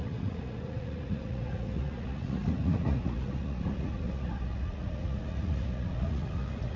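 Local electric train heard from inside the carriage as it pulls out and gathers speed: a steady low rumble of the running gear, with a faint motor whine that sits a little higher in pitch later on.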